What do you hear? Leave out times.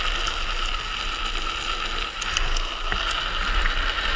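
Wind rushing over the camera microphone and a gravity speed trike's wheels rumbling on asphalt during a fast downhill run.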